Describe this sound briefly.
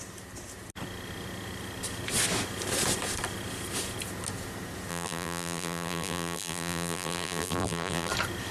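Handling noise from hands fitting plastic water-line connectors and hoses onto a small electric water heater: scattered clicks, knocks and rattles of plastic parts, over a faint steady high whine.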